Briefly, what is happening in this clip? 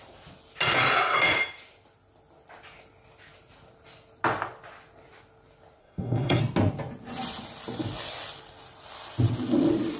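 Kitchen utensil knocking and scraping against a non-stick frying pan as an omelette is folded, with a faint sizzle from the pan.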